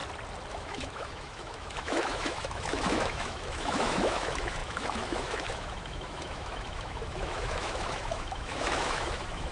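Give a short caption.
Water splashing and pouring from a Komatsu excavator's bucket in several irregular surges, over the low, steady rumble of the excavator's engine.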